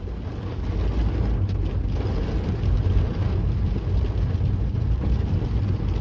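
Heavy rain pelting a car's roof and windows, heard from inside the cabin over the steady low rumble of the moving car.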